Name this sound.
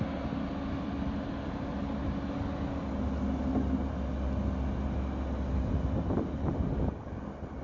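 excavator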